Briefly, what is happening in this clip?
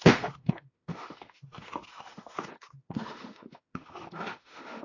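Cardboard case being cut open and unpacked by hand: scraping, rustling and tearing of cardboard.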